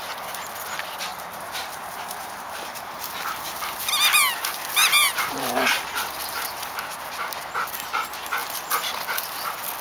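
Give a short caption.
Belgian Shepherd (Tervuren) dogs barking and yelping in play, in two loud bursts of rapid high-pitched yips.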